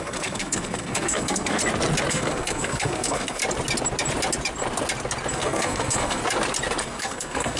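Jeep driving on a rough dirt road: steady road and engine noise from inside the cab, with a dense, irregular patter of clicks and rattles from the tyres and the bumpy, gravelly surface.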